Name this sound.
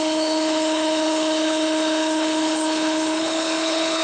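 sawmill engine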